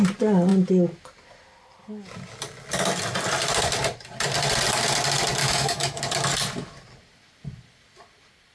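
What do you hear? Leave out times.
Domestic flatbed knitting machine: a run of sharp metallic clicks as needles and fittings on the needle bed are handled.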